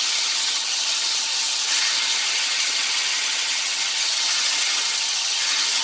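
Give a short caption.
Homemade 2x72 belt grinder, driven by a treadmill motor and running an 80-grit belt, grinding a piece of quarter-inch steel plate: a steady hiss of steel on the abrasive over the even hum of the motor and belt.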